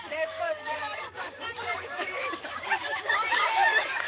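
A group of women's voices talking over one another, a steady babble of overlapping chatter.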